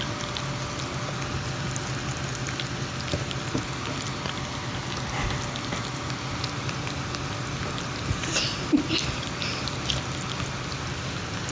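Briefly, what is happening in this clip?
Two Maltipoo puppies licking and mouthing at each other's faces: soft wet licking, small clicks and snuffles over a steady low hum.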